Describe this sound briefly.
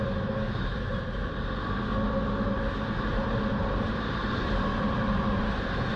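Polaris Sportsman ATV engine running steadily at riding speed on a gravel road, with tyre and wind noise mixed in.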